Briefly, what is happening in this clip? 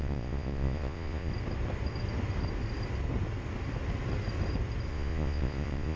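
Race car engine heard from inside the stripped, caged cabin over a steady rush of wind and tyre noise.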